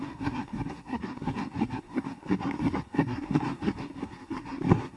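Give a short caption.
Wind buffeting and handling noise on a hand-held action camera's microphone while running: a constant low rumble broken by frequent irregular knocks.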